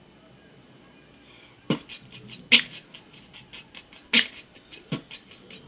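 Mouth beatboxing: a fast, even run of clicking hi-hat sounds, about six a second, starting about two seconds in, with a few louder, deeper kick-like hits mixed in.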